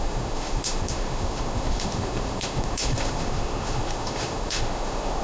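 Outdoor ambience: a steady low rumble with irregular sharp clicks and ticks scattered through it, the loudest about three and four and a half seconds in.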